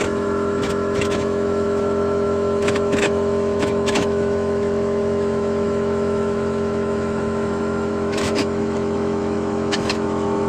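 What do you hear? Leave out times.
Irregular knocks and clatter of workshop handling.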